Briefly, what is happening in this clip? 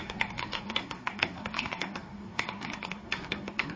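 Fast, continuous typing on an Akko ACR64 mechanical keyboard, a dense run of key clacks. The sound alternates between Akko Custom Silver and Dareu Blue Sky V2 switches. A steady low hum runs underneath.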